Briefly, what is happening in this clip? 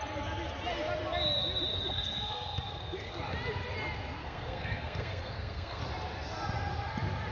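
A basketball bouncing on a hardwood gym floor, with overlapping voices of players and spectators echoing around a large gym.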